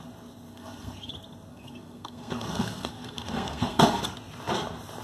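Muscovy ducklings pecking at feed on a paper towel: a run of short scratchy taps and rustles that builds from about halfway through, with the sharpest, loudest tap about four seconds in, over a low steady hum.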